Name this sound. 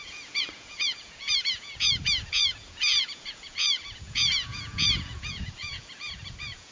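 bird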